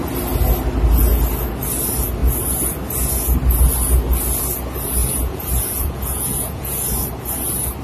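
UV flatbed printer's print-head carriage sweeping back and forth across a wooden board, a high hiss with each pass and a short break at each reversal, about two passes a second, over a low machine rumble. The passes start about half a second in.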